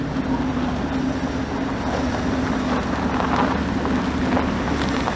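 A 1997 Ford F-250 Super Duty's 5.8-litre V8 gas engine running steadily as the pickup drives slowly across a dirt yard, with a constant hum and wind on the microphone.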